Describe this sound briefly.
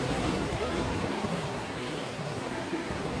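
Rough sea water washing and sloshing steadily, with wind buffeting the microphone.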